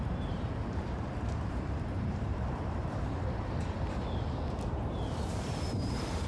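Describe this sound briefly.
Outdoor yard ambience.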